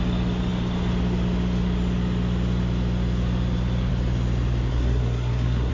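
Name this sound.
truck engine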